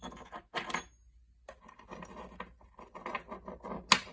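Small metal screws and parts being handled, with light clinks and rattles, and one sharp click about four seconds in.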